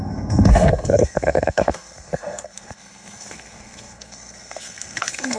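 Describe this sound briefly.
Handling noises: several sharp clicks and knocks.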